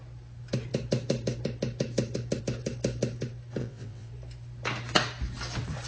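Dried sage being shaken out of a spice jar into the pot: a quick, even run of faint taps, about seven a second, for several seconds, followed by a few looser, softer sounds.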